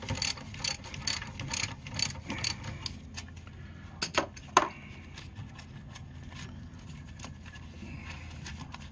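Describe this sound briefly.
Hand ratchet clicking in quick runs as a brake caliper bolt is backed out.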